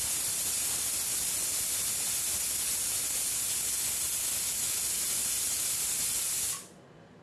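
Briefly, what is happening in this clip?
Aluminium pressure cooker whistling.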